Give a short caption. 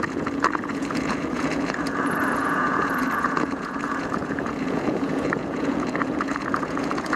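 Mountain bike ridden along a dirt trail: a steady rumble from the tyres with frequent rattling clicks over bumps. A higher buzz comes in for a few stretches.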